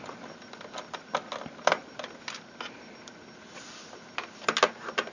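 Scattered light clicks and taps of a small precision screwdriver working the screws of a laptop's plastic bottom cover, with a sharper click about one and a half seconds in and a quick run of clicks near the end.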